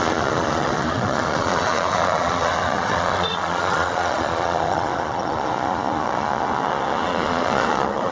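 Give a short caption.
Airbus A320-family airliner's jet engines rolling out along the runway with ground spoilers raised: a steady rush of engine noise.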